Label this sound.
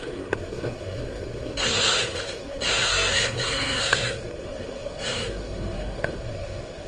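electric motor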